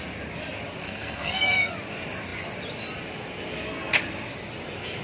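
Stray kitten meowing for its mother: one clear meow about one and a half seconds in and a fainter one near four seconds, followed by a sharp click. Crickets chirp steadily underneath.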